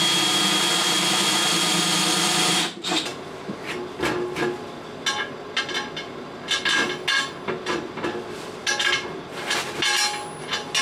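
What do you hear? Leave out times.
DeWalt cordless drill with a countersink bit countersinking holes in aluminium chequer plate.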